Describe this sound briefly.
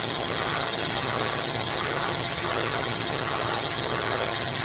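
Vertical milling machine running while its cutter mills a slot in a tough chrome hydraulic-rod steel shaft under flood coolant, fed by hand.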